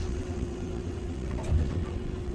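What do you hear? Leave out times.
Hankai Tramway type 701 streetcar running along the line: a steady hum with scattered clicks from the wheels on the rails.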